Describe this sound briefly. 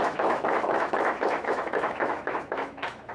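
Small group of people applauding.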